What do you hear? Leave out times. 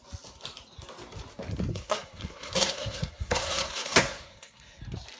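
A cardboard shipping box being opened and unpacked by hand: irregular rustling, scraping and light knocks of cardboard flaps and plastic packaging, with a foil bubble mailer being pulled out.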